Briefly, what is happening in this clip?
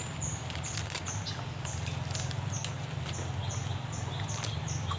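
Mukbang eating sounds: roasted small fish being torn apart by hand and chewed, with short clicks and crackles of charred fish and banana leaf.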